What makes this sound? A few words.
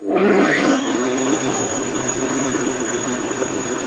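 garden shredder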